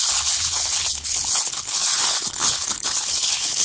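Thin clear plastic bag crinkling and crackling steadily as hands squeeze and open it around small plastic kit parts.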